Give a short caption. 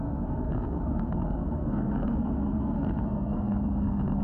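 Steady rumble of wind and tyre noise on a bicycle-mounted camera during a road ride among car traffic, with scattered rattling clicks as the bike goes over bumps.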